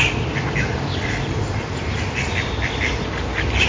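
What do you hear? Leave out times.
Ducks on the water calling in rapid runs of short notes, several times.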